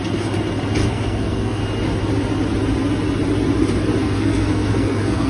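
Steady low hum with an even background hiss, with no clear source to pick out.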